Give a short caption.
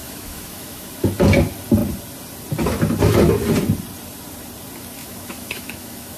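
Diced tomato, green pepper and onion frying in hot oil in a pot.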